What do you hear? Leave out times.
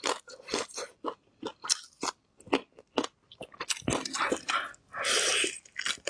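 Close-miked chewing and biting of braised beef ribs: a quick, irregular run of short wet mouth clicks and chews.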